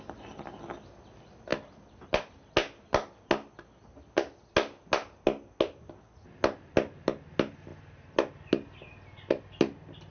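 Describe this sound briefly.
Wooden paddle beating a partly dried clay pot against a stone held inside it.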